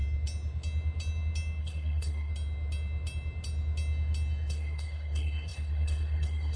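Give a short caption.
Railroad crossing bells ringing in rapid, even strokes over the steady low rumble of an approaching freight train.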